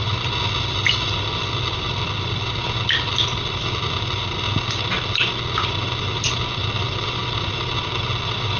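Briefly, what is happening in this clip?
Water dripping from a wet hand into a bathtub: a handful of separate drops and small splashes.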